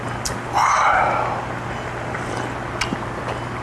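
A man's loud, breathy exhale about a second in, the sharp 'kha' of someone who has just downed a shot of soju. A few light clicks of a spoon and dishes follow later.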